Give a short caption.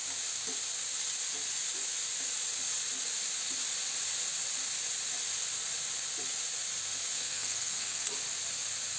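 Beef and celery stir-frying in a nonstick pan: a steady sizzle, with small scattered taps and scrapes as a plastic spatula stirs the food.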